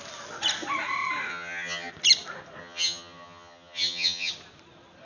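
Birds calling: a wavering call about a second in, then sharp, quick chirps about two and three seconds in and a run of three or four near four seconds, the loudest about two seconds in. A sharp click right at the start.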